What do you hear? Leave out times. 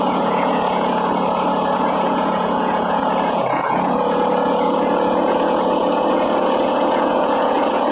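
Small motorized-bicycle engine running steadily at cruising speed, with wind noise.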